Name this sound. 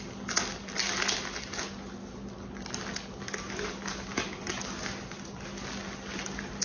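packaging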